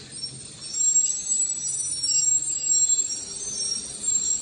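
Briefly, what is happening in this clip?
Metal-on-metal brake squeal from a small truck creeping down a steep, slippery track, high-pitched and wavering.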